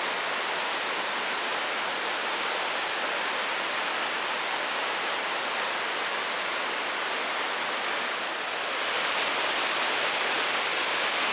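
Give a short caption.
River rapids rushing through a narrow rock channel.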